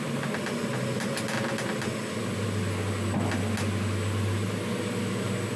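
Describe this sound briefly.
Steady mechanical hum heard inside a tower crane's cab.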